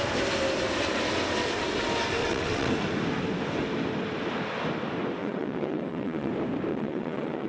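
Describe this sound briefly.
Boeing 777 twin-jet airliners on final approach. The first passes low overhead with a steady roar and a falling whine.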